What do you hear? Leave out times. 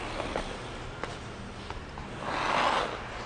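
Hockey skate blades scraping and carving on ice in several separate strokes, each a short rushing swell.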